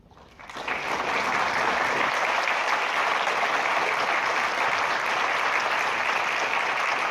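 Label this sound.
audience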